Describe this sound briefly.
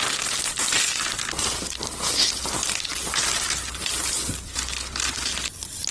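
Paste-coated floral foam crunching and crackling as hands squeeze it and break it into crumbly chunks, a dense stream of dry crackles.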